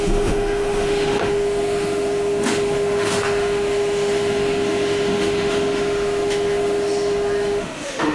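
A steady mid-pitched tone that holds, then slides down and stops near the end, with a few faint clicks over it.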